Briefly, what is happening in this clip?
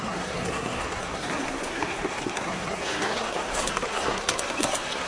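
Creek water flowing steadily, a continuous rushing babble.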